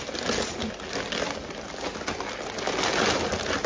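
Gift wrap and tissue paper rustling and crinkling as a present is unwrapped by hand.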